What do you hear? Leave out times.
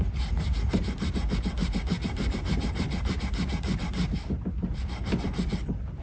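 Wire wool scrubbing back and forth over the frets of a Stratocaster neck, the last step of dressing the frets after levelling and crowning.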